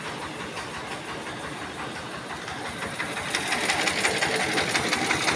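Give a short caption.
A small engine running with a rapid, even knocking beat.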